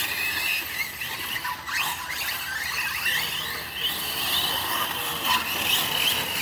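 Several large-scale electric RC off-road trucks racing on dirt, their motors giving overlapping high-pitched whines that rise and fall in pitch as they accelerate and slow through the corners.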